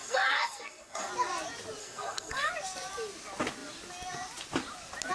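Chatter and calls of children and adults in a crowd, with a loud voiced outburst about half a second in and a few sharp clicks scattered through.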